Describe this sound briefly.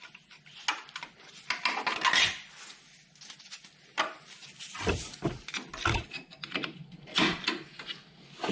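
Irregular metal clicks, scrapes and clinks as a screwdriver prises the wire spring clip off a car's front disc brake caliper and works at the caliper.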